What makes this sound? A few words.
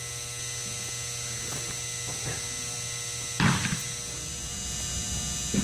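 baseball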